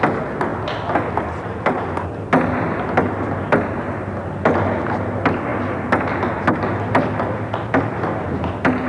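Table tennis balls clicking off bats and tables in rallies at more than one table: sharp, irregular clicks, about two a second, over the low hum of a hall.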